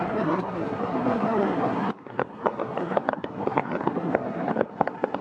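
Rain: a dense, steady hiss that cuts off suddenly about one and a half seconds in, then individual heavy raindrops tapping close by, irregular and many per second.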